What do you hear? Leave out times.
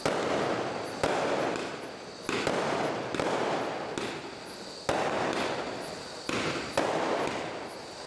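Bright Star Fireworks Battleship compound barrage cake firing shot after shot.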